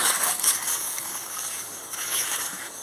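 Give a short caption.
Fig leaves and twigs rustling and brushing against the phone as it is pushed in among the branches.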